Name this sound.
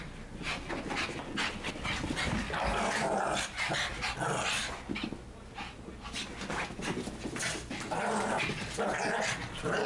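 dog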